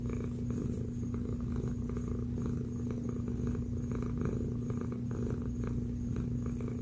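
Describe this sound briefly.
Domestic cat purring up close, a steady low rumble that pulses with its breathing.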